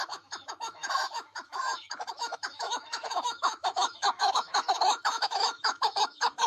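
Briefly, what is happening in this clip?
Chukar partridge calling.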